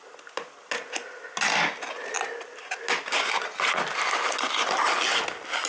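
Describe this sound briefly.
Small cardboard shipping box being opened by hand: the tape torn off and the flaps pulled open, the cardboard scraping and rustling.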